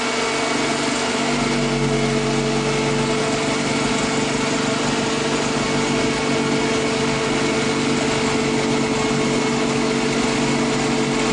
Sound effects > Objects / House appliances
TOOLPowr-Samsung Galaxy Smartphone, CU Skill Saw, Start, Run, Stop Nicholas Judy TDC
A skill saw starting, running and stopping.
Phone-recording, run, skill-saw, start, stop